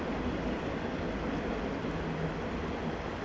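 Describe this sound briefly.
Norfolk Southern double-stack intermodal freight train rolling past steadily, its container and trailer cars running on the rails in an even, unbroken noise.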